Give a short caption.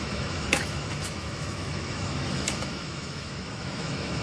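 Steady low rumble of supermarket background noise.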